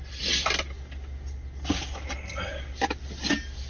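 A few short clicks and knocks as a stainless steel bowl and a plastic lidded food container are handled, over a steady low hum.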